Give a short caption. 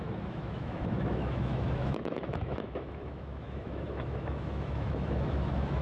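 Aerial firework shells bursting at a display: several sharp bangs stand out over a steady, continuous din.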